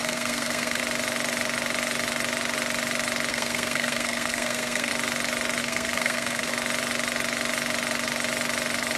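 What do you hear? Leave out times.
Film projector running steadily, a mechanical whir with a steady hum that does not change, from an old silent home movie being played for transfer.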